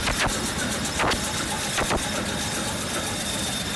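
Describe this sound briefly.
Huge nine-cylinder diesel engine running loud, with a rapid, uneven volley of sharp exhaust firing beats.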